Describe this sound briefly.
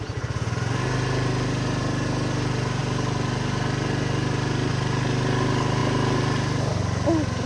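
Small motorcycle engine running steadily as the bike is ridden along a dirt trail.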